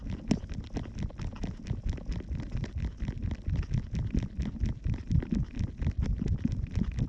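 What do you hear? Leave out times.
Wind buffeting the microphone of a camera worn on a small dog's harness: a steady low rumble with frequent small knocks and rustles as the dog moves.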